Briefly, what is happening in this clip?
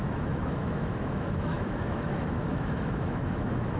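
Steady low rumble of city street traffic.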